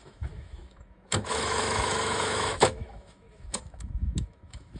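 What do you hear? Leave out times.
Industrial lockstitch button-sewing machine running one button-stitching cycle.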